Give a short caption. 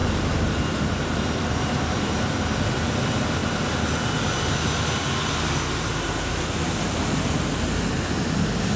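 A boat under way at speed: a steady rush of wind and water over the low drone of its engines.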